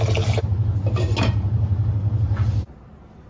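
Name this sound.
kitchen utensils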